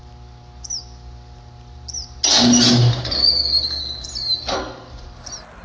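High-voltage disconnect switch drawing an electric arc as it is operated by hand: a sudden loud crackling blast about two seconds in, lasting about half a second, then a fading high whine. A steady electrical hum runs underneath.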